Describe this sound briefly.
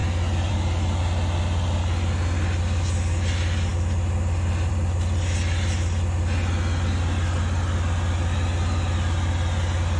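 An engine idling steadily with a deep, even hum.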